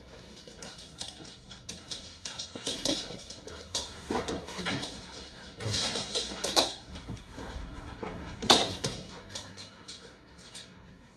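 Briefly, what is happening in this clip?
Alaskan Malamute puppy whining and vocalizing in repeated irregular outbursts.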